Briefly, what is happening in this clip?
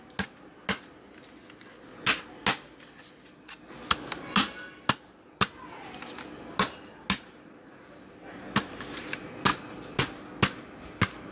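A plastic portable speaker's case being pressed and snapped back together and handled: a string of sharp plastic clicks and knocks, about twenty at uneven intervals, with short pauses in between.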